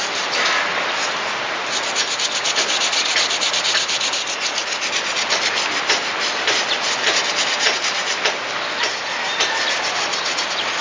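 Toothbrush scrubbing the rubber sidewall and sole of a canvas skate shoe in rapid back-and-forth strokes, the bristles working through soapy lather.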